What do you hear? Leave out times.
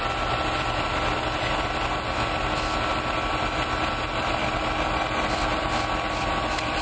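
Diesel engines of a Caterpillar asphalt paver and a dump truck running steadily as the truck unloads asphalt into the paver, with a steady high whine over the engine sound.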